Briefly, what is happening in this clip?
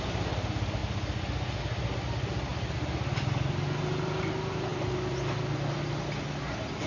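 Shallow stream water rushing over a small weir and rocks, a steady rushing noise.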